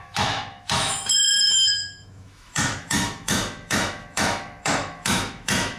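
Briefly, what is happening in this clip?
Hammer blows on steel in a Hummer H3's front suspension, knocking the upper control arm loose from the knuckle. A few heavy strikes and a brief ringing clang.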